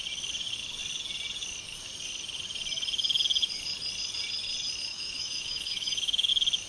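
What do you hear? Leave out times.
Night woodland animal sounds, sped up fourfold.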